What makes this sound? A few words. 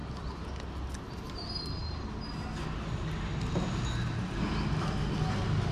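traffic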